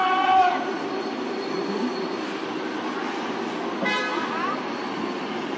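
Street traffic with buses and cars running, under a steady wash of engine and tyre noise, and a short vehicle horn toot about three and a half seconds in.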